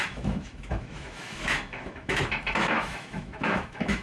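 Wooden tongue-and-groove flooring board being pushed and worked into its joint overhead: several sharp wooden knocks and clatters at uneven intervals as the long board resists seating in the groove.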